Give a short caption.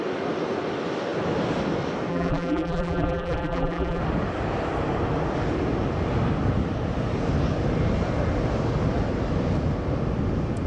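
Boeing 767-300ER jet airliner's engines running as it lands and rolls out along the runway: a steady broad roar.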